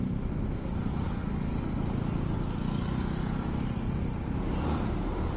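Honda Click 125i scooter at speed: its single-cylinder engine running under a steady rush of wind and road noise.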